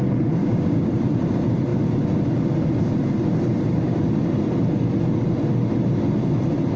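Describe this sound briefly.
Cabin noise inside a Boeing 737-800 in flight: the steady sound of its CFM56-7B turbofan engines and the airflow past the fuselage, with a steady hum running through it.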